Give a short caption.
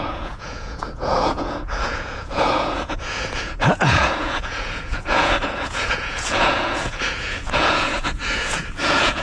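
A runner panting hard.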